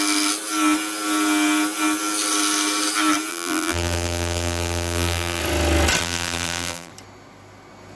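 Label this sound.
scroll saw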